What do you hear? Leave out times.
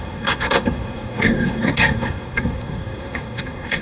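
Irregular sharp metallic clicks and ticks, some in quick clusters, as a puller is tightened on a stuck bearing housing in an Evinrude 9.9 outboard's lower unit gearcase and the seized part creeps loose.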